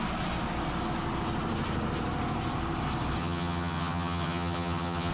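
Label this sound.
air compressor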